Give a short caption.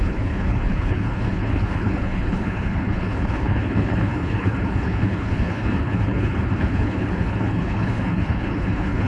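Car driving at speed on an expressway: steady tyre and engine rumble heard from inside the cabin.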